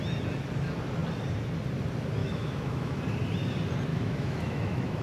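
Outdoor ambience: a steady low hum with a faint hiss, and short high chirps recurring about once a second.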